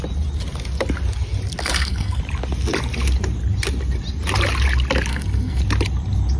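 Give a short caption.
Steady low rumble of outdoor water ambience, with scattered splashes and knocks as a bamboo-poled lift net is worked in floodwater.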